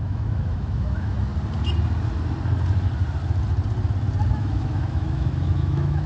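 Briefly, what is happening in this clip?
Street crowd noise: many voices talking at once, none clear, over a steady low rumble.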